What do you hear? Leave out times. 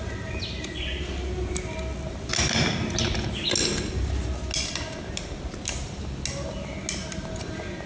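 Scattered clicks and knocks from hands handling a socket outlet and its wires, fitting them to the terminals.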